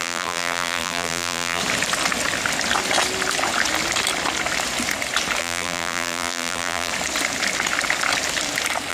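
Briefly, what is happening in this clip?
Fish deep-frying in hot oil: a steady, dense sizzle full of small crackles as the fish crisps.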